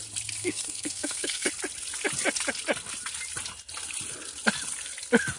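A thin jet of water spraying and spattering on a horse's head and coat over a steady hiss, with many short, irregular splashes, a few each second.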